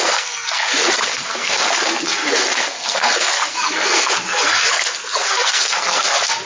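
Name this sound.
wading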